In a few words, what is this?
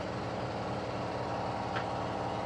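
machine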